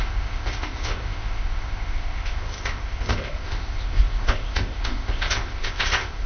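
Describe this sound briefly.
An engine running at a steady low hum, with scattered sharp clicks and knocks over it.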